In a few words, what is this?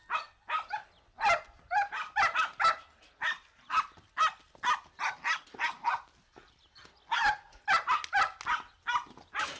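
dog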